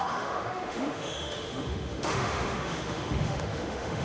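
Indistinct voices echoing in a large gymnasium, with a few low thuds and two short high squeaks.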